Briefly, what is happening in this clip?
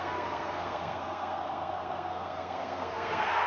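Field-level ambience of a football match in an empty stadium.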